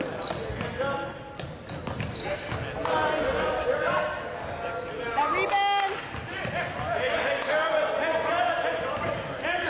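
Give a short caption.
A basketball bouncing and being dribbled on a hardwood gym floor during a game, repeated knocks, mixed with shouts and chatter from players and spectators in a large gym.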